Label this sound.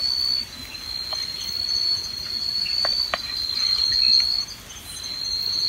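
insect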